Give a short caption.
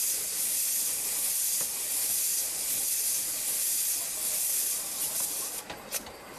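Narrow-gauge steam locomotive Spreewald under way, its exhaust beating rapidly and evenly over a steady hiss of steam.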